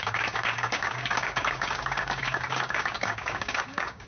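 Audience applauding as a speaker is welcomed; the clapping thins out and stops near the end.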